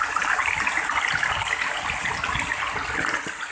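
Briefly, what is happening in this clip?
Small waterfall on a forest stream.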